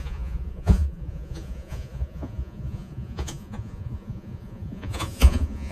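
The motorhome's onboard generator running as a steady low hum, with two sharp thumps about half a second in and near the end.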